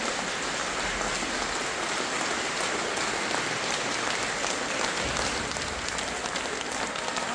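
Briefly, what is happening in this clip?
Concert-hall audience applauding after the piece.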